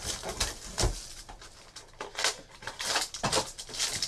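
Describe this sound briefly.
Trading card pack wrappers being sliced with a box cutter and torn open by hand: a run of crinkling and tearing of plastic and foil.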